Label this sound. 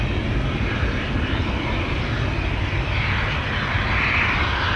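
jet airliner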